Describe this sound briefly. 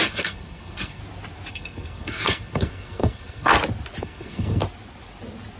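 A tarot deck being shuffled by hand.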